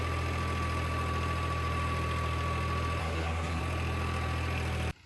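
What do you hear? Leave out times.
Tractor diesel engine running steadily, with a thin steady whine above the engine note.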